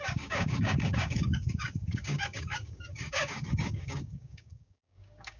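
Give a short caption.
Thin wooden branches rubbing, scraping and clicking as they are pushed and woven through a wattle frame.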